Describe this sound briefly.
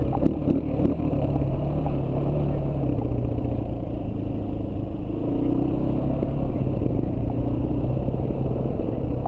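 Dirt bike engine running under way, its pitch rising and falling as the rider speeds up and slows.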